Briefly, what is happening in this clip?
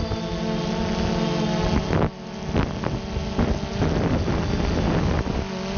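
DJI Phantom 2 quadcopter's electric motors and propellers whining in flight, heard close up from the camera it carries. Several pitches waver and glide up and down as the motor speeds change while it manoeuvres, with wind buffeting the microphone.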